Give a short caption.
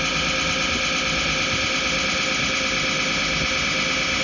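CNC lathe diamond-cutting the face of a spinning Bentley aluminium alloy wheel: a loud, steady high-pitched squeal from the cutting tool on the metal.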